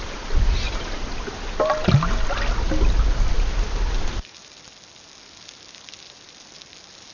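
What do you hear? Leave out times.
Rain falling steadily, with water noise that shifts between shots.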